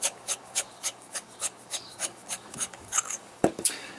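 The threaded metal bottom cap of a tube mod being unscrewed on its fine threads: a dry scraping rasp about four times a second, with a single knock near the end.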